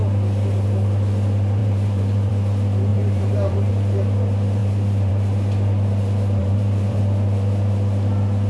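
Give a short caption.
Inside a moving ЭД9Э AC electric multiple unit: a loud, steady low electrical hum from the train's traction equipment, over the running noise of the train.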